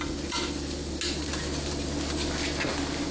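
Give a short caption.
A steel test plate being handled and fitted onto the belly of a 700R4 transmission's aluminium case: scattered metal clinks, taps and clatters.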